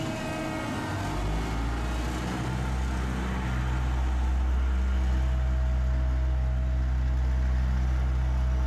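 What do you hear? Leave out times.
Diesel engines of asphalt paving machines, an asphalt paver and a tandem steel-drum road roller, running steadily.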